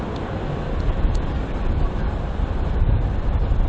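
High-speed catamaran ferry Halunder Jet pulling away under power: a steady deep engine rumble mixed with the rushing wash of its churned-up wake.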